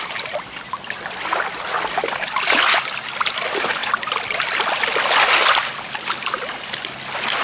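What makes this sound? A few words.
water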